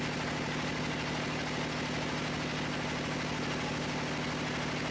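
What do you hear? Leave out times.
A band sawmill running steadily as it saws through a large log: a constant machine hum with a faint high whine over it, unchanging throughout.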